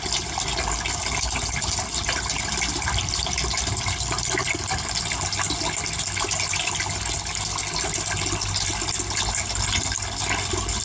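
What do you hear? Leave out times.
Running water trickling and splashing steadily into a garden pond.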